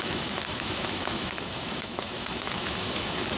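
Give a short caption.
Campfire of damp kindling and wet bark crackling with frequent sharp pops.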